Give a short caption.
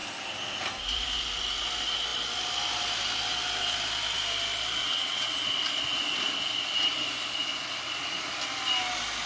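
Caterpillar 312B hydraulic excavator's diesel engine running under load as it digs and swings.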